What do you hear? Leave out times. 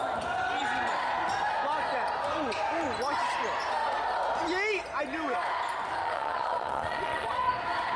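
Basketball game in a gym.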